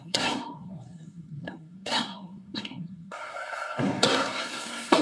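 Metal spatula scraping and stirring spice paste with sweet soy sauce in a wok, in a few separate strokes, over a light sizzle that grows louder about three seconds in.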